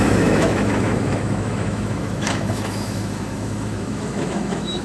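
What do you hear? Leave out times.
JCB backhoe loader's diesel engine running steadily under load while the backhoe digs.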